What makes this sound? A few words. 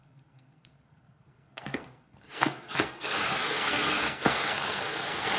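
drill-driver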